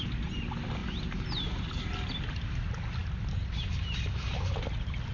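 Scattered short, high chirps of small birds, a few each second, over a low steady rumble.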